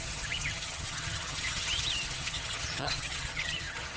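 Small birds chirping briefly every half second or so over a steady hiss of water spraying from a garden hose. One sharp click sounds about three seconds in.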